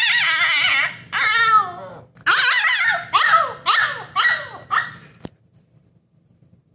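Siberian husky puppy yowling in high-pitched, wavering cries, its protest at being shut behind a gate. First comes one long cry, then a second, then a run of shorter yowls that stops abruptly about three-quarters of the way through.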